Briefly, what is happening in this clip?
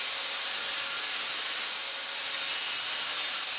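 Electric angle grinder running up and grinding on a cut steel bracket piece to clean it up, a dense grinding noise over a steady motor whine.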